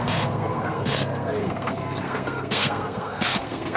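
Short sharp hisses of air, four of them spaced about a second apart, from a haunted-house air-blast scare effect.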